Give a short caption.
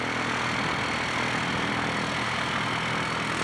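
Vickers Viscount's Rolls-Royce Dart turboprop engines whining steadily as the airliner taxis.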